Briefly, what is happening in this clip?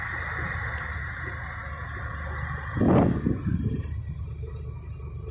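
Steady engine and road noise heard inside a moving car's cabin.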